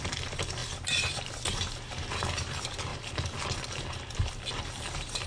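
A metal utensil stirring thick creamed spinach in a stainless steel saucepan, scraping and clinking against the pan at irregular moments, with a sharper clink about half a second in.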